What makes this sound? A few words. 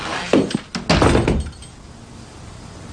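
door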